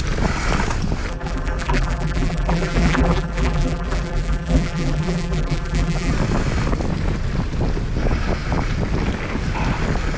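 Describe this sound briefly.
Wind rushing over the action camera's microphone during a mountain-bike descent, with the frequent clatter and knocks of the bike running over rough trail.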